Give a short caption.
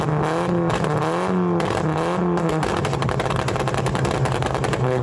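Audi 80 2.0 four-cylinder engine being revved in repeated quick blips through its exhaust.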